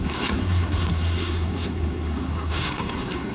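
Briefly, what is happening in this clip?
Pages of a worn paperback picture book being turned by hand.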